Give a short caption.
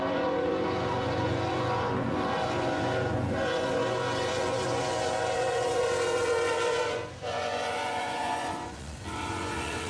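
Freight locomotive's multi-chime air horn sounding in long blasts as the train approaches.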